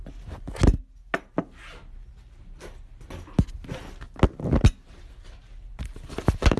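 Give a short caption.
Irregular knocks, thumps and rustling, about half a dozen louder knocks scattered through, like someone moving about and handling objects in a small room.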